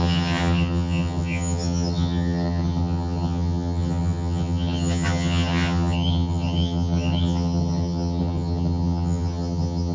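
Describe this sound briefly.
Songbirds chirping and singing in many short, high notes over a steady low outdoor rumble.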